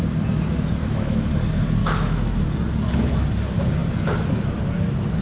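Kawasaki H2 motorcycle riding along: a steady low drone of engine and wind noise. Three or four short, sharp sounds about a second apart come through in the middle.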